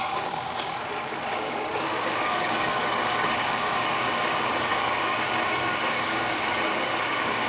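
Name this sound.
lathe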